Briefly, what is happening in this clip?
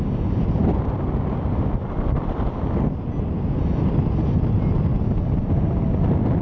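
Airflow of paraglider flight buffeting the camera microphone: a loud, continuous rush of wind noise, heaviest in the low end, surging and easing in gusts.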